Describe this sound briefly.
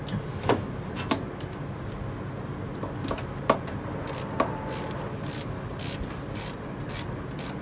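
Quarter-inch drive ratchet clicking faintly as valve cover bolts are tightened down a little at a time.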